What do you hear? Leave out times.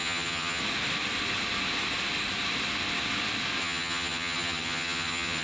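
PET sheet extrusion line running: a steady machine hiss with a few faint steady tones underneath.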